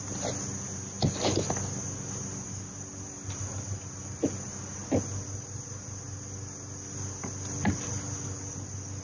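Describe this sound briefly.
Steady high-pitched chirring of insects throughout, with scattered soft knocks and rustles of portable folding solar panels being taken out of their carrying cases and unfolded on the grass.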